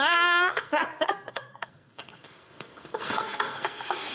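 A woman's short high-pitched laugh near the start, then scattered clicks, scratchy rustling and breathy laughter.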